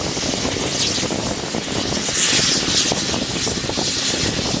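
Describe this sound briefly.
Steam-hauled passenger train running along, heard from an open coach window.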